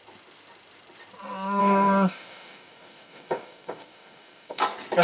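A short, steady wordless hum from a man, about a second long, starting about one and a half seconds in, then a few light clicks and rustles of plastic wire connectors being handled near the end.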